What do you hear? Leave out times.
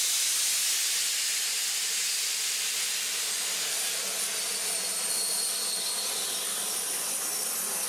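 Steam locomotive No. 35028 Clan Line, a rebuilt Bulleid 'Merchant Navy' class Pacific, hissing steam.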